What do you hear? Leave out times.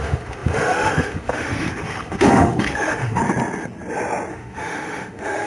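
Body-worn camera handling noise: uniform and gear rustling against the microphone and footsteps on pavement as the officer moves crouched alongside a pickup truck.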